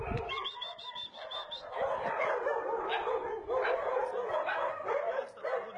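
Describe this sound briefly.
Several dogs barking and yelping at once, a continuous overlapping chorus of short high calls.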